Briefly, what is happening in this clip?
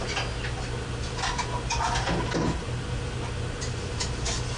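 Scattered clicks and knocks of craft supplies being handled and rummaged through while a paper punch is fetched.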